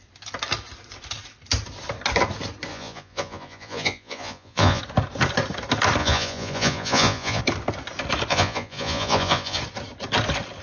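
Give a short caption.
Fingers tapping, scratching and tearing at the cardboard doors and clear plastic insert of a jewellery advent calendar: a dense run of irregular clicks, crackles and rustles.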